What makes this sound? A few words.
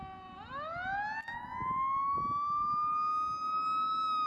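siren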